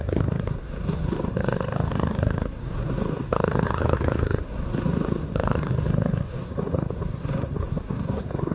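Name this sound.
cat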